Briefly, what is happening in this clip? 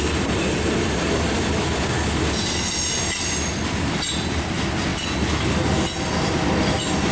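Freight train cars, covered hoppers and boxcars, rolling past with a steady rumble of steel wheels on rail and thin high wheel squeals coming and going.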